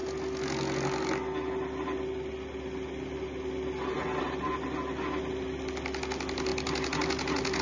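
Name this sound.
engine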